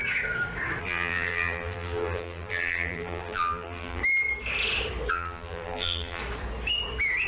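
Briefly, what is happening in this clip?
Blue-and-white flycatcher singing: a run of varied short whistled notes, many sliding up or down in pitch.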